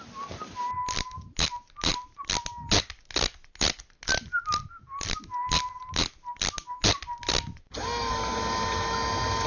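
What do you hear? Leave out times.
A man whistling a short tune that he repeats several times while walking.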